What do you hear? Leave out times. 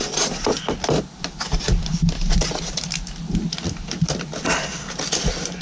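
Irregular small clicks, taps and scrapes as a plastic vent sleeve is pushed and worked by hand into a round hole in timber ceiling cladding.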